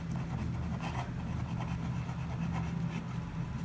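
Reynolds Trimax pen scratching on paper as a word is written out by hand in short strokes, over a low steady hum.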